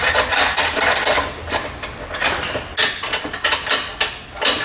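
Steel safety cable and quick link clinking together in the hands as the quick link is hooked onto the tow base plate and its nut is twisted shut. Irregular light metal clicks and rattles.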